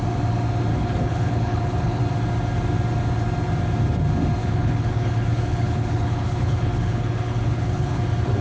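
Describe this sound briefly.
Passenger train running, heard from inside the carriage: a steady low hum with a constant higher tone.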